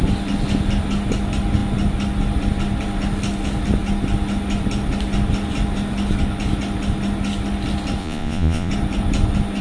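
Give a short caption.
A steady mechanical hum with a constant low tone, running unchanged.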